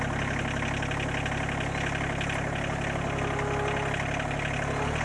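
Rural King RK24 subcompact tractor's diesel engine running steadily at low speed while the front loader raises its bucket; the engine note shifts slightly near the end.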